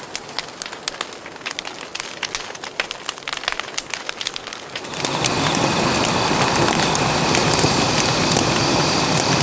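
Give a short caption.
Wood fire crackling with sparse pops.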